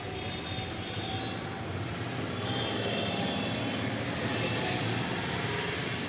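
Steady background noise with a low hum underneath, unbroken and even in level.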